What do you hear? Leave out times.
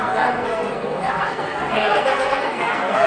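Indistinct chatter of a group of people talking at once, with no single voice standing out.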